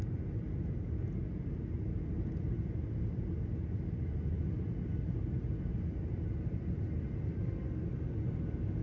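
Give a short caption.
Airliner's engines and airflow making a steady, loud low rumble, with faint steady whines above it.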